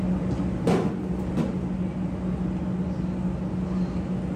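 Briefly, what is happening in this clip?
Steady mechanical hum and rushing noise of a commercial kitchen's gas range and ventilation, with a few sharp knocks of metal on a steel pot.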